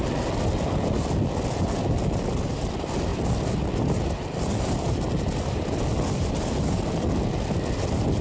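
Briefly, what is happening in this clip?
Wind buffeting a microphone held out of the window of a moving passenger train, over the train's steady running noise on the track.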